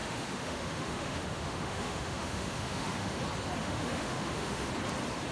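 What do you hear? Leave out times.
Ocean surf breaking, heard as a steady, even rush of wave noise.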